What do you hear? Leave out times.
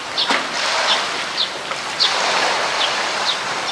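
Small birds chirping repeatedly in short high notes over a hiss of heavy rain and sloshing pool water, where a polar bear is swimming.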